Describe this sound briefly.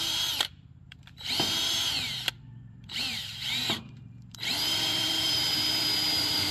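DeWalt cordless drill/driver running in about six bursts.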